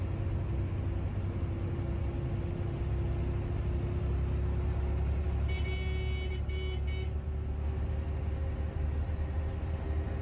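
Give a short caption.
Diesel bus engine running steadily under way.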